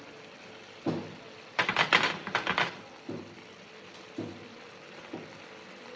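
Thick prawn masala curry boiling in a large wok, its bubbles bursting with low plops about once a second over a steady hiss. A short burst of louder crackling and rattling comes about one and a half seconds in.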